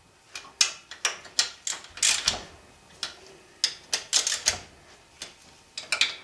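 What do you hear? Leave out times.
Hand socket ratchet clicking in short, irregular runs of sharp clicks as it runs down and tightens the valve cover bolts on an overhead-valve Kohler engine.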